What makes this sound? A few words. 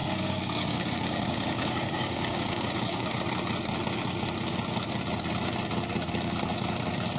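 drag car engine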